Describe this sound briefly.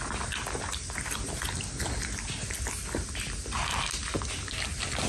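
French bulldog puppy eating dry kibble from a plastic bowl.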